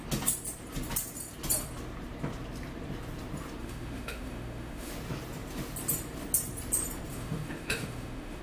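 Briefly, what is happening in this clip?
Meal-table eating sounds.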